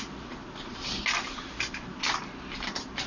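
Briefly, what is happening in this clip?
A cloth towel rubbing over a plastic toy car: faint, irregular scuffs and light clicks, with a few sharper clicks.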